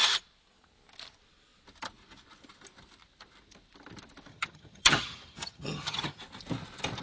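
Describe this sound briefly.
A cordless Dremel-style rotary tool with a cutting wheel runs at a steady high whine on a truck's plastic dashboard.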